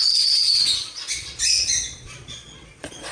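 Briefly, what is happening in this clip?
A mixed flock of captive cage birds, finches and cockatiels among them, chirping and calling in overlapping bursts. Some calls are short high chirps and others are longer whistled calls.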